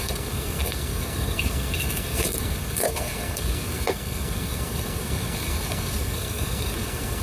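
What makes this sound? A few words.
scraping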